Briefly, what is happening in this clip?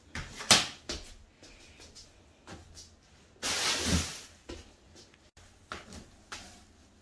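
Scattered clicks and knocks of wooden flat-pack chair parts and small metal pins being handled during assembly.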